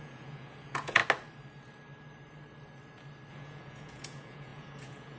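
Three sharp clicks in quick succession about half a second in, then a single lighter click later, over a faint steady high whine and low hum.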